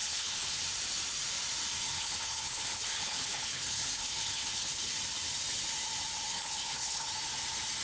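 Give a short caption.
CNC gantry cutting torch cutting steel plate: a loud, steady gas-and-cut hiss.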